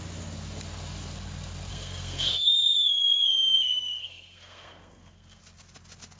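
A small ground fountain firework hissing as it sprays sparks, then giving one loud whistle of about a second and a half that falls slowly in pitch. After it, a faint spatter of crackling that grows toward the end.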